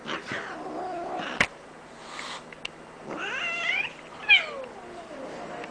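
Bengal kitten meowing over and over in drawn-out, cranky cries, the last one sliding down in pitch. A sharp knock about one and a half seconds in.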